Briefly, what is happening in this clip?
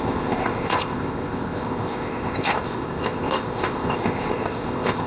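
Hand-cranked ring roller bending a flat metal bar, passing it through the rollers in a light pass.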